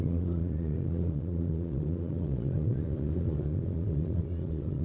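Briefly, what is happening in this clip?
Cabin noise of an Embraer 190 jet on its takeoff run and initial climb, heard from a window seat. Its twin turbofan engines at takeoff power make a loud, steady, low roar.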